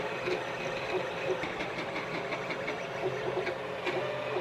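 Creality CR-10 3D printer at work: its stepper motors whir in short, quick moves of shifting pitch, several a second, as the print head traces a layer, over a steady fan hum.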